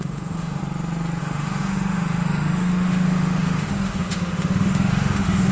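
Motor scooter's small single-cylinder engine idling with a fast, even pulse, with a few light clicks around the middle.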